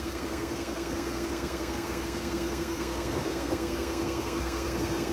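A passenger boat's engine running steadily, heard from on board, with a constant hum over a low rumble.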